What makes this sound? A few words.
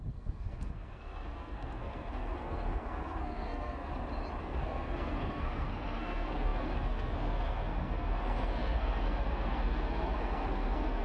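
diesel locomotive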